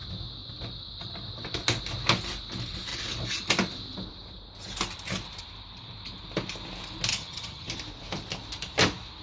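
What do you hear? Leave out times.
Thin plastic reflector sheet being handled and pulled out of an LED TV's backlight panel: irregular crinkles, clicks and taps of plastic throughout.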